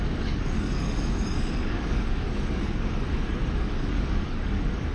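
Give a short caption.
Steady low rumble of a tunnel car wash heard from inside a car, as an attendant's hand-held wand sprays water over it.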